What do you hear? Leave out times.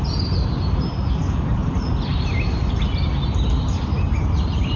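Small birds chirping and singing in scattered short phrases over a steady low background rumble.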